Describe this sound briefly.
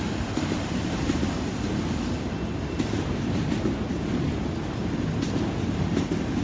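Freight train of autorack cars rolling past close by: a steady low rumble of steel wheels on rail with a running patter of wheel clicks.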